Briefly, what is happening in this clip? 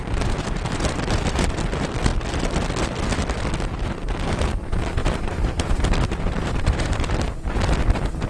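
Wind buffeting the microphone over the steady running of a Mercury 110 9.8 hp two-stroke outboard pushing a small aluminum boat across choppy water.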